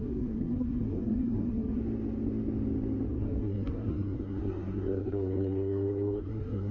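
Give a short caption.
Motorcycle engine running under way, its pitch falling slowly as the rider eases off.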